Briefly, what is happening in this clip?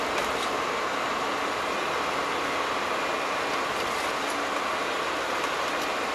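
Steady driving noise heard inside a car's cabin: tyre and road noise with the engine running underneath, unchanging throughout.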